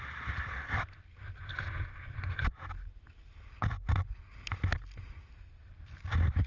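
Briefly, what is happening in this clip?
Skiing turns through deep powder snow, heard through a pole-mounted GoPro Hero: wind and snow spray rush over the camera in uneven surges with each turn.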